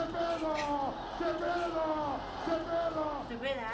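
A person's voice calling out in about four long, drawn-out cries, each falling in pitch at the end.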